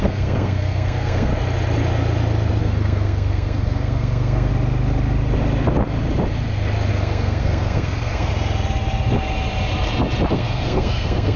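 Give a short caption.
Wind noise on the microphone and road noise from a motorcycle riding along a city street, a steady low noise with ragged gusts throughout.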